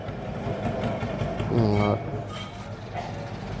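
Steady background noise with a brief voice about two seconds in.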